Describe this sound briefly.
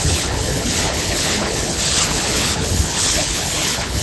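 Narrow-gauge steam locomotive No. 44 hissing as it pulls slowly into the station.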